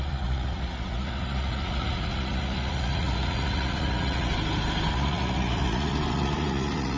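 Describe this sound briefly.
Kubota MU5002 4WD tractor's diesel engine running steadily under load as it pulls a cultivator through dry soil.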